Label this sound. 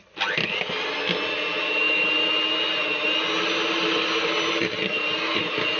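hand mixer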